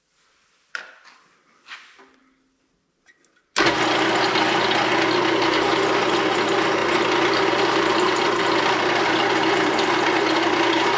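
A drill press switched on about three and a half seconds in, its motor then running steadily at speed, set to drill straight through a steel handle tube with no pilot hole. Before it, a couple of light knocks from handling the work.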